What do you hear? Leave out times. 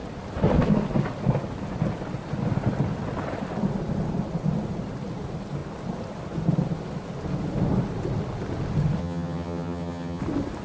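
Thunder rolling over steady monsoon rain.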